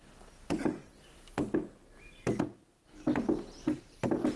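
Hafted gouges chopping into a log as it is hollowed into a dugout canoe. Sharp wooden chops come about once a second, several of them in quick pairs.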